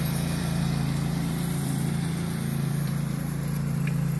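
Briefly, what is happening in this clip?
Riding lawn tractor's small engine running steadily at an even speed, its pitch wavering only slightly.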